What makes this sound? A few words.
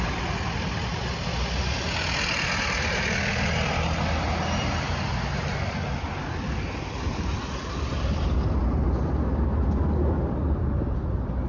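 bus traffic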